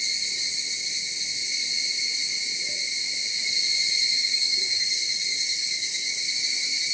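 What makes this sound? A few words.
cicada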